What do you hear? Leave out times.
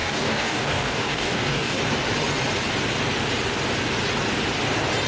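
Shipboard fish-processing machinery and plastic conveyor belts running: a steady, unbroken mechanical din with a low hum underneath and a wash of noise like running water.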